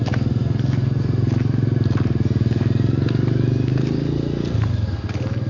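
A small engine runs close by with a steady, rapid low beat. It grows louder towards the middle and drops away about four and a half seconds in.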